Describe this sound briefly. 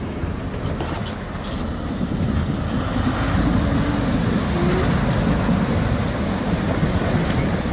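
Heavy diesel goods trucks crawling through deep mud and standing water, their engines running under load with a continuous low rumble.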